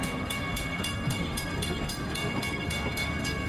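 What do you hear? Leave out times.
Container wagons of an intermodal freight train rolling steadily past at speed, a continuous rumble of wheels on rail. Over it a level-crossing warning bell rings steadily.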